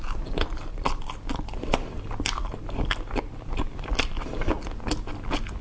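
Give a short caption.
Close-miked mouth sounds of a person chewing a mouthful of food.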